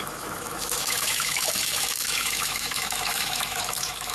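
Liquid poured in a stream from a metal vessel into a pot already holding chicken broth, splashing into the liquid from about a second in.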